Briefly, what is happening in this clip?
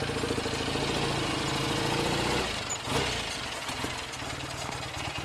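BSA A65 650 cc parallel-twin motorcycle engine, freshly rebuilt. It runs with the revs rising and falling as the bike rides slowly and pulls up.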